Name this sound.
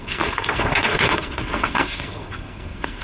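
paper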